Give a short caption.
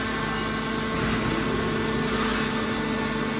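Hydraulic scrap metal baler's power unit running, a steady hum with a constant pitch.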